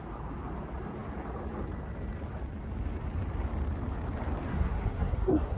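Vehicle driving on a snow-packed road: a steady low rumble of tyres and engine that grows slightly louder toward the end.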